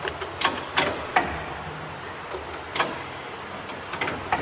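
Irregular metallic clicks and knocks from an old truck's gear lever and shift linkage being moved by hand. The linkage has just been readjusted and now shifts well.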